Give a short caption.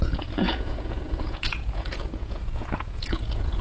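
Close-miked chewing and mouth sounds of a person eating rice and salted fish by hand: many short clicks and crunches.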